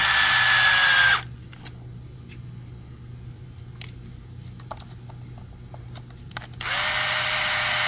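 Cordless drill/driver spinning in the servo mounting screws on an RC truck's plastic chassis: one run of about two seconds at the start and another of about a second and a half near the end, with faint clicks in between.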